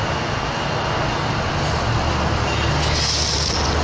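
Low, steady background rumble with a hiss that swells briefly about three seconds in.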